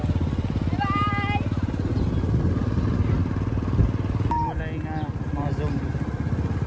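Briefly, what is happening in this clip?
Small motorbike engine running at a steady road speed, with wind on the microphone making a continuous low rumble. Voices call out briefly several times over it.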